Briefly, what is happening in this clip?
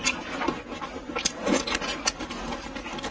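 Close-miked eating of braised glass noodles.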